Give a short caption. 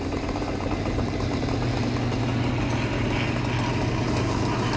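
An engine running steadily at a structure fire.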